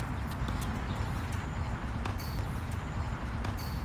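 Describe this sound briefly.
Tennis ball being struck by racquets and bouncing on a hard court during a rally: a string of sharp pops.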